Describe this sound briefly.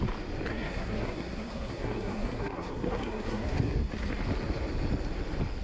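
Wind buffeting the ride camera's microphone, with a mountain bike rattling and knocking over rough dirt trail at speed.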